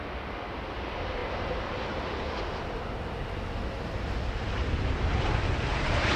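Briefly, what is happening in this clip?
Jet airliner on final approach passing low and close.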